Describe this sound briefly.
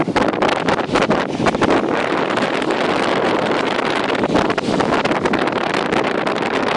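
Strong wind buffeting the microphone, with small waves washing onto a sandy shore underneath.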